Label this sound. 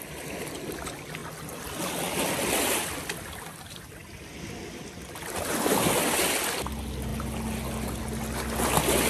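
waves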